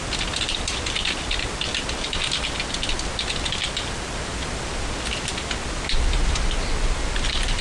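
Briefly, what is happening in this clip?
Computer keyboard being typed on, keystrokes coming in irregular bursts with short pauses between them.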